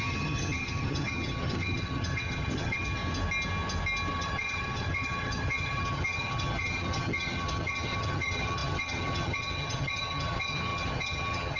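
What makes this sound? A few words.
train crossing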